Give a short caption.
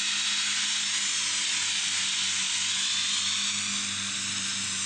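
Fendt 826 Vario tractor engine running under load while its Kuhn FC 9530D triple disc mower-conditioner spins, a steady engine drone under a high whirring hiss.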